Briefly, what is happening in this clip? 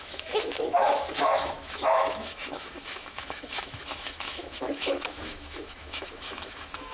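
Two-week-old boxer puppies crying: short, high cries in quick runs of several at a time, with pauses between the runs.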